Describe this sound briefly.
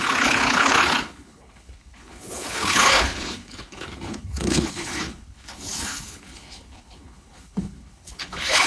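Irregular rubbing and rustling handling noise from a hand-held camera being moved around a motorcycle.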